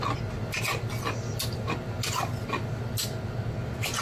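Close-miked eating sounds: wet lip smacks and chewing clicks while eating pig's feet, scattered irregularly, a few a second.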